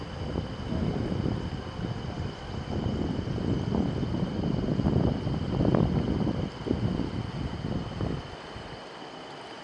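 Wind buffeting the microphone in uneven gusts over the steady rush of a river; the buffeting dies down near the end.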